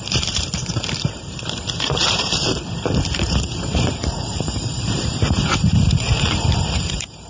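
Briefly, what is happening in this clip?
Irregular rustling, scraping and tapping of a mesh produce bag and fingers handled right against the phone's microphone, over a steady high-pitched drone of cicadas in the night.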